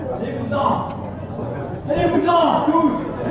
Lodève, France - y en a marre du jazz